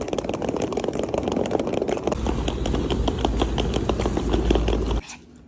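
Small wheels of a rolling pet-carrier trolley rattling over brick paving stones, a dense clatter over a rumble. A deeper rumble joins about two seconds in, and the clatter cuts off suddenly near the end.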